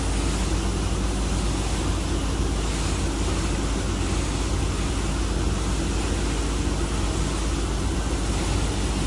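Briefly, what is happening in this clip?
Steady wind rumble on the microphone over a continuous low engine drone and the rush of water churned up by a launch running alongside a moving ship.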